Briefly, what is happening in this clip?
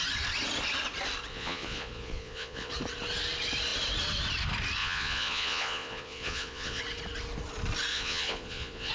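Hobao Hyper GTS 1/8 electric RC GT car with a brushless motor on a 6S battery, running hard laps: a high-pitched whine and tyre squeal that swell and fade several times as the car comes near and goes away.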